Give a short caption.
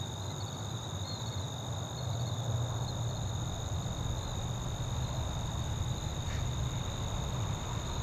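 Night ambience of crickets trilling steadily, with a low rumble underneath.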